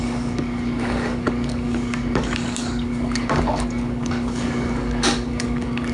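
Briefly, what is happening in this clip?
Slime being kneaded and squeezed by hand in a plastic bowl: irregular sticky clicks and small pops, a few sharper ones standing out, over a steady low hum.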